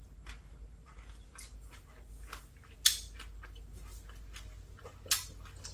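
A person chewing braised monkfish and bean sprouts: soft, irregular mouth clicks and crunches, with a couple of sharper clicks about three seconds and five seconds in.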